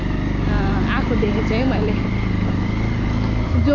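Motorcycle engine running steadily under way, a low even hum, with a woman's voice talking over it.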